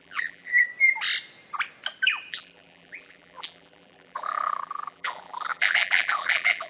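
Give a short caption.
Birds-of-paradise calling over and over: runs of quick downward-slurred notes mixed with noisier, rasping call bursts.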